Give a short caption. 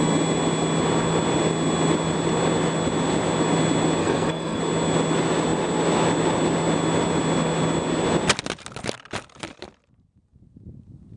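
Onboard sound of an RC model airplane in flight: a steady motor whine over a loud rush of wind.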